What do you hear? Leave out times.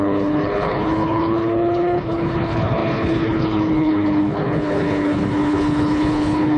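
Triumph 675's inline-three engine running hard at track speed.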